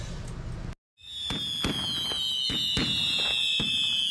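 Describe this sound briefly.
Fireworks.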